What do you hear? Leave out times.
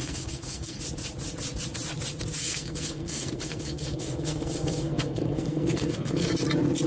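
Plastic broom sweeping dry leaves and grit across concrete in quick, irregular scratchy strokes.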